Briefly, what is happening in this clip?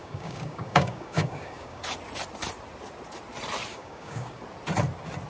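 Sheet-metal camp wood stove being set up by hand: irregular metal clanks, rattles and scrapes as it is tipped.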